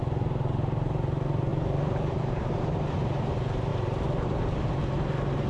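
Suzuki Raider 150 motorcycle engine running steadily at an even cruising speed while riding.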